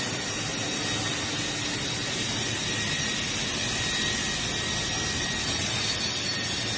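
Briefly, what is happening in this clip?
A CNC optimizing cross-cut saw line running: a steady mechanical hum and whir of motors.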